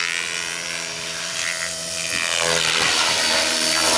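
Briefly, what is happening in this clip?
Align T-Rex 600E Pro DFC electric RC helicopter in flight: the whine of its motor and rotors glides up and down in pitch as it manoeuvres and sweeps past.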